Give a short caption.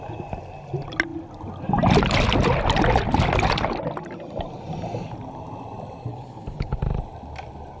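Scuba regulator breathing heard underwater.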